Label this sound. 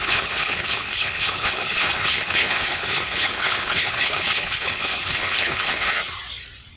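steam cleaner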